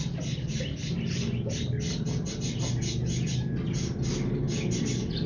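Small aviary birds chirping: a fast, even run of short high chirps, about five a second, over a low steady hum.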